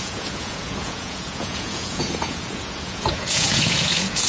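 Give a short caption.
Outdoor water tap running into a plastic bottle as it is filled.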